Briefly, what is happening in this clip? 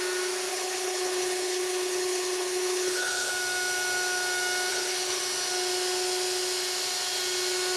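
Plunge router running at full speed as it cuts a fingernail profile along the edge of a walnut tabletop, a steady high whine.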